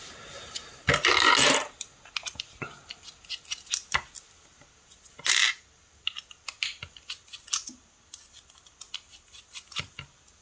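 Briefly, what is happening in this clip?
Small screwdriver working on a brass lock cylinder as it is taken apart, with scattered light metallic ticks and scrapes and a few sharper clicks.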